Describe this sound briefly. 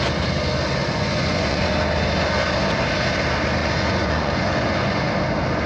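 Canadian Pacific GE ES44AC and EMD SD70ACu diesel-electric locomotives passing at work, a loud deep engine drone with a slow throb.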